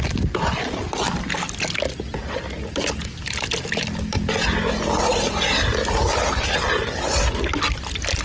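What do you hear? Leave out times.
Metal ladle stirring a thick milky mixture in an aluminium pot, scraping and clinking against the sides and bottom, with repeated sharp clicks.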